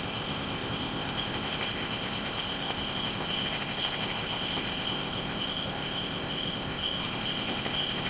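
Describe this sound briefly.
Steady chorus of crickets and other night insects: a continuous high-pitched trill at two pitches.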